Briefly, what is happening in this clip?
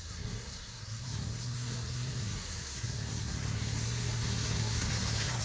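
Adventure motorcycle engine running at low revs as the bike rides through a shallow river ford, growing louder as it approaches.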